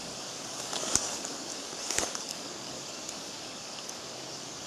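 Soft steady rustling with a few short clicks or snaps, the clearest about one and two seconds in.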